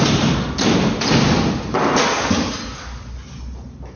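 Gypsum-board ceiling panels being broken off and pulled down: a handful of heavy thuds and cracks in the first two and a half seconds, each trailing into crumbling noise, then dying down.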